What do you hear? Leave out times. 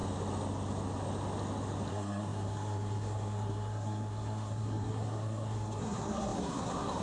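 Scania R500's V8 diesel engine running as the truck drives, heard from inside the cab: a steady engine note that drops out and comes back at a different pitch several times, with a faint high whistle rising and falling over it.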